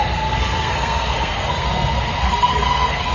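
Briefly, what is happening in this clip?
Beijing Subway Line 8 train pulling into the station and slowing, a low rolling rumble with a steady whine running through it.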